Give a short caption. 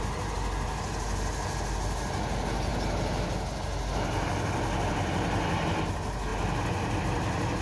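Heavy diesel engine running steadily, with slight shifts in tone now and then.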